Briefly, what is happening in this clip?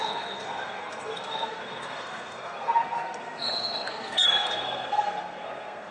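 Ambience of a busy multi-mat wrestling tournament in a large echoing hall: voices shouting and chattering, with short high referee whistle blasts again and again from the mats. A few sharp slaps or claps stand out.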